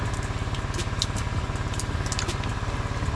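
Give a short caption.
Generator engine running steadily, a noisy, fast, even low pulsing, with a few faint light clicks over it.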